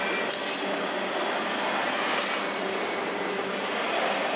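Double-stack intermodal container cars rolling past close at speed: a loud, steady rolling noise of steel wheels on rail, with some thin wheel squeal. There are two brief high bursts of noise, about half a second and two and a half seconds in.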